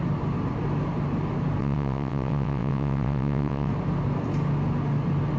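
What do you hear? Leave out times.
Steady engine and road noise of a moving vehicle, with a strong low hum.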